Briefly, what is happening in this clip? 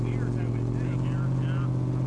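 Supercharged 427 ci LS V8 with a 4.5 L Whipple supercharger, heard in the Chevy Vega on the road: a loud, steady engine drone.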